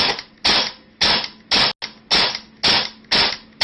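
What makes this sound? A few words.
airsoft gun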